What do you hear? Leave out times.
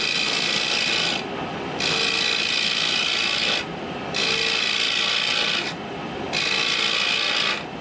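A turning tool cutting a spinning wooden blank on a wood lathe during rough shaping.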